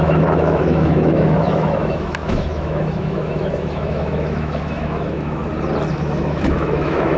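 Sikorsky VH-60N WhiteHawk helicopter in flight, a steady low drone that is loudest about a half to one and a half seconds in and then eases off slightly.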